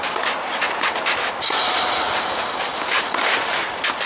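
Scattered sharp knocks and scuffing footsteps of players moving about a clay tennis court between points, at irregular intervals; the loudest knock, about one and a half seconds in, is followed by a brief hiss.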